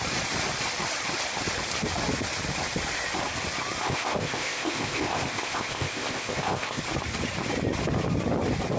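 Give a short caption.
Steamboat paddlewheel turning and churning the river water with repeated splashing.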